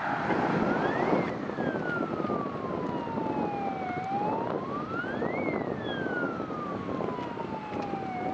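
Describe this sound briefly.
Fire engine sirens as the trucks approach and pass.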